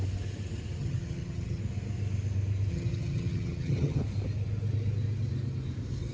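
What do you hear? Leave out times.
Metro-North M8 electric multiple-unit train running past on the elevated track.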